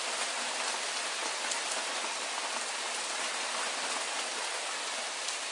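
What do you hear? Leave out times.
Steady rain falling, an even hiss of many drops with a fine patter and no low rumble.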